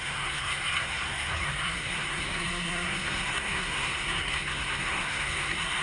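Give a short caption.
Sport motorcycle's engine running under steady throttle, its pitch rising slowly as the bike gathers speed, with heavy wind rushing over the helmet-mounted camera.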